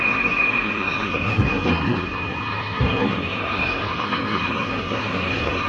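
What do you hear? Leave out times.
Hitachi EX200 excavator's diesel engine running steadily, with a steady high whine over it and a few sharp knocks spread through.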